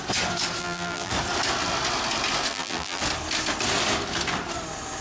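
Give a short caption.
Automated side-loader garbage truck emptying carts: the hydraulic lift arm whines while the carts bang and knock against the hopper in a run of loud impacts.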